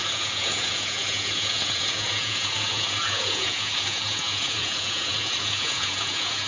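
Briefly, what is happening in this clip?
Marinated chicken-breast skewers sizzling steadily in hot margarine in a non-stick frying pan.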